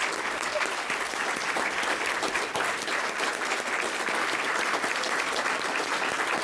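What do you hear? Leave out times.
A large audience applauding.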